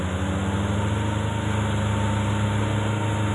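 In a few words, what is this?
car engine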